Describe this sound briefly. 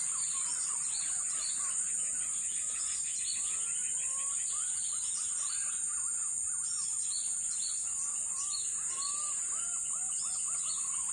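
Birds calling in the forest: many short, repeated chirping notes, over a steady high-pitched whine.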